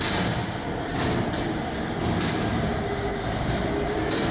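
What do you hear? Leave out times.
Small automated transport cart running along a tunnel floor as it approaches and passes.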